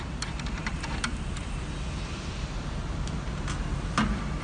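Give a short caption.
Steady low hum with scattered light metallic clicks and ticks as the spring cap and spring-pressure adjusting screw are unscrewed from a multi-hole mechanical diesel injector held in a bench vise.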